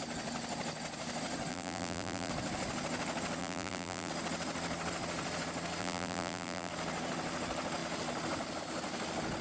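Turbine helicopter with a two-bladed main rotor running on its pad while the rotor turns up to speed: a steady high-pitched turbine whine over dense engine and rotor noise.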